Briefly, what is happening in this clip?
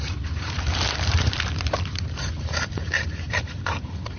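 Scissors cutting open a live sea urchin's shell: irregular small cracks, snips and scrapes of blade on shell and spines.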